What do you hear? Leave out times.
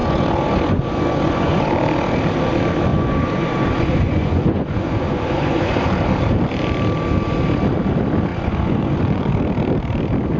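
MD 520N NOTAR helicopter in a low hover: a steady turbine whine over the continuous rush of the rotor, holding an even pitch and level throughout.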